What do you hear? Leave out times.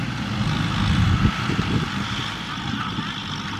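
Kubota M6040SU tractor's four-cylinder diesel engine running steadily under load while pulling a rotary tiller through field soil.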